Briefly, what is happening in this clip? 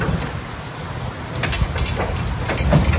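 Riding lawn mower pushed by hand down aluminium loading ramps from a pickup bed: the ramps rattle and clank under the wheels.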